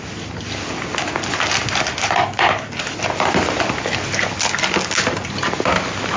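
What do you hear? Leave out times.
Doberman eating dry kibble from a stainless steel bowl.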